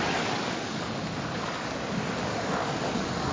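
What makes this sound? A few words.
ocean surf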